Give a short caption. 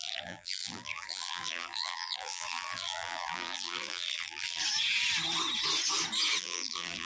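A large troop of rhesus macaques calls constantly while feeding together.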